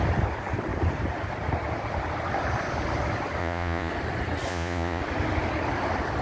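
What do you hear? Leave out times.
Steady freeway traffic noise from vehicles passing on the I-5.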